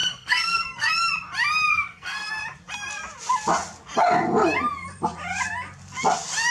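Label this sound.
puppy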